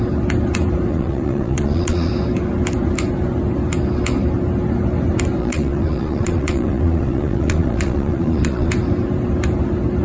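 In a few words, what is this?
remote control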